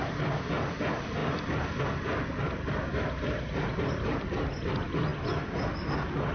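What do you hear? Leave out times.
The C17 class steam locomotive C17 967 working under steam, its exhaust beating in a steady rhythm with hissing steam. The beats grow louder.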